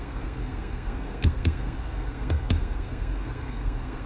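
Four faint computer mouse clicks in two quick pairs, about a second apart, against near silence.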